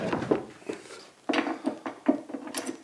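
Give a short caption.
Heavy bench pillar drill being shifted into position on a wooden cabinet top: scattered knocks, scrapes and bumps of metal on wood.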